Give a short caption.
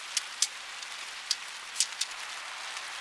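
Steady heavy rain.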